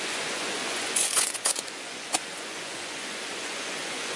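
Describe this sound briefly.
Steady rushing of running water, like a creek.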